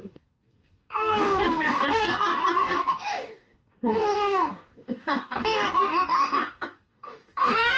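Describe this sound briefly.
Baby laughing hard in about five bursts of belly laughter, with short pauses for breath between them.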